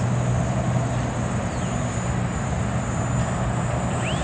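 Outdoor ambience: a steady low hum under a thin, steady high-pitched buzz, with one short rising-and-falling whistle near the end.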